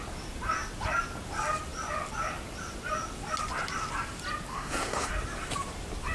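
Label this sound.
animal calls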